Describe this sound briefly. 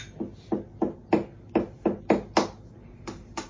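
A raw egg tapped repeatedly against the rim of a small bowl to crack it.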